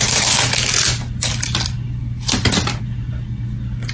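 Handling noise of a plastic setting-spray bottle close to the microphone: a quick flurry of clicks and rustles for about the first second, then a few separate clicks.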